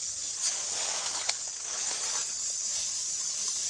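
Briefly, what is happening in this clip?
Steady high-pitched insect drone throughout.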